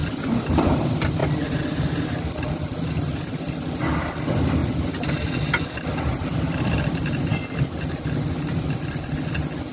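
Toyota 1KD-FTV four-cylinder turbodiesel idling steadily with its newly fitted turbocharger, with a couple of light ticks.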